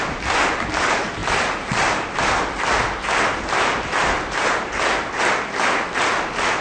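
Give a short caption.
Audience applauding in a small hall.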